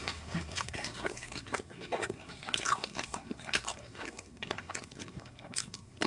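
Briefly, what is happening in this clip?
Close-miked eating: chewing and crunching of food, with many irregular crisp clicks and wet mouth sounds and no talking.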